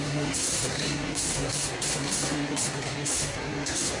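Aerosol spray paint can hissing in a string of short bursts as paint is sprayed onto a board. A steady low hum runs underneath.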